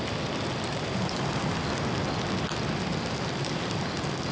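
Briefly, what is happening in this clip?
Rib burger patties sizzling steadily in oil in a frying pan over glowing wood coals.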